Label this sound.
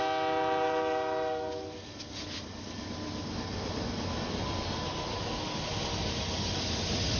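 freight train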